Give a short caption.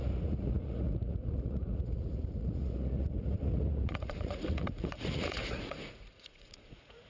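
Airflow rushing over the microphone during a paraglider's final glide.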